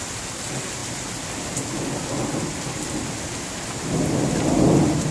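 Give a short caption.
Steady rain falling.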